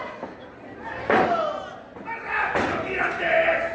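Two loud slaps on the wrestling ring's canvas, about a second and a half apart, ringing in a large hall: a referee slapping the mat for a pin count. Shouting voices fill the gaps between them.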